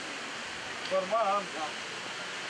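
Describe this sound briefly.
Steady rushing outdoor noise throughout.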